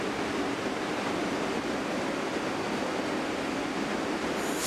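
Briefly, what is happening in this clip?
Bombardier R62A subway train standing in the station with its equipment running in a loud, steady drone.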